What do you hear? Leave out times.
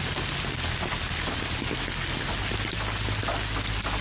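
Waterfall splashing steadily: a constant hiss of falling water, dotted throughout with many small splashes and drips.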